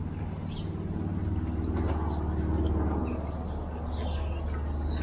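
Small birds chirping in short, scattered calls over a steady low hum.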